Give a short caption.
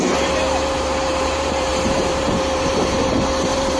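Steady drone of construction machinery on a bridge site, with a constant whine and a low hum.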